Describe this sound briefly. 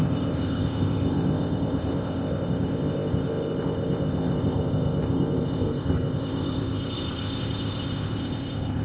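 Sany SY365H excavator's diesel engine running steadily under hydraulic load, its note rising and falling a few times as the boom and bucket work.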